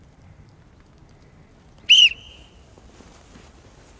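A single short, high-pitched blast on a sports whistle about halfway through, from a coach leading a group exercise session.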